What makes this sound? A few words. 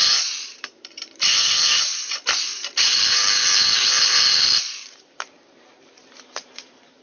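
power saw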